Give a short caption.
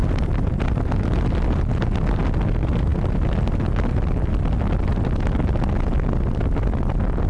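Car driving at highway speed, a loud steady rumble of wind buffeting the microphone over tyre and road noise.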